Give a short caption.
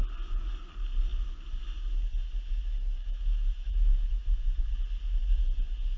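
Wind rumbling on the microphone of a helmet- or body-mounted camera during a downhill ski run, with the hiss and scrape of skis sliding over packed snow that swells and fades with the turns.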